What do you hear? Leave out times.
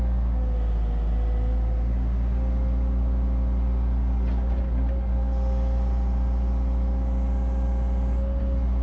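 Cat 306 mini excavator's diesel engine running steadily while the machine digs a trench, with a whine in its note that wavers and dips in pitch now and then as the arm works, and a few faint knocks.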